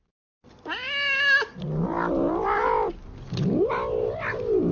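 Tabby cat yowling as it reaches for food held at a person's mouth: a brief silence, then a high meow about a second in, followed by several longer, lower, wavering yowls.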